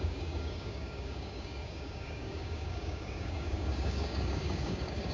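Freight train boxcars rolling past, their steel wheels rumbling steadily on the rails, growing a little louder about two thirds of the way through.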